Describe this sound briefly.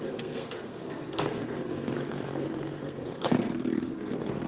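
Two Beyblade X spinning tops, Dran Sword and Sphinx Cowl, whirring as they spin in a stadium, with several sharp clacks as they strike each other or the stadium wall.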